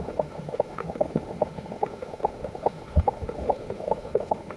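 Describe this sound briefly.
Underwater pond sound picked up by a submerged camera.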